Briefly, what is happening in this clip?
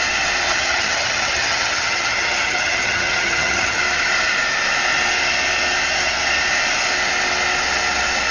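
Handheld Wonder Wand heat wand running steadily, its fan blowing hot air over wet acrylic paint.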